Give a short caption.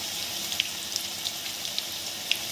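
Maida-dough karela snacks deep-frying in hot oil in a kadhai on a low flame: a steady sizzle dotted with scattered sharp crackles.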